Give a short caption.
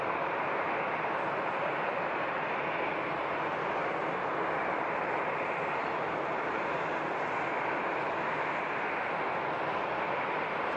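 Airliner jet engines running, a loud steady rush of noise that holds without rising or falling.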